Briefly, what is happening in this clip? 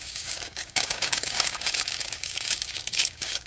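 Two faint clicks.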